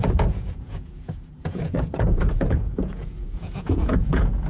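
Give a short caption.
Goats crowding and jostling at a wooden feeder: irregular knocks and thumps of bodies and hooves against the boards, mixed with goat bleats.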